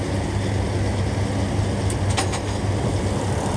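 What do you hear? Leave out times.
Tractor diesel engine and a Kuhn FBP 3135 round baler-wrapper running together, a steady mechanical drone.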